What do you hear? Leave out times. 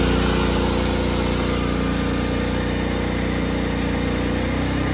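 Predator 3500 inverter generator's single-cylinder engine running steadily under electrical load.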